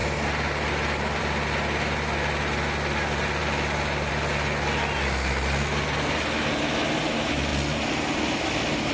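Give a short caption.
Mahindra DI tractor's diesel engine running hard at high revs, its pitch shifting a few times as the throttle changes.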